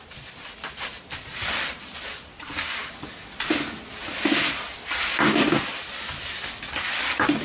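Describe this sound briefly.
Hands squeezing and kneading a salt-crust mixture of moist sea salt and egg white in a baking tray: irregular wet scrunching.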